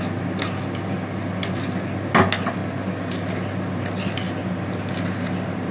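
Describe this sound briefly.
A spoon stirring sauce in a porcelain bowl.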